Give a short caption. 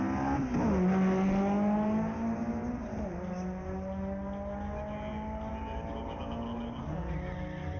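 Naturally aspirated Nissan Neo VVL four-cylinder in a B11 Sentra drag car launching and running at full throttle.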